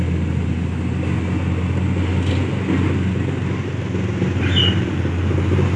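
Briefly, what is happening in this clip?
Container truck engines running as the trucks pass on the road.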